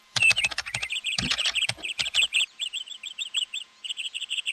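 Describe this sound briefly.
Fast, high-pitched chirping trills, crickets or birds, repeating in rapid pulses.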